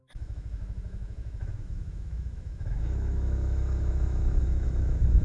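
Motorcycle engine running while riding, heard from the bike's own camera; it cuts in suddenly after a moment of silence and gets louder about two and a half seconds in.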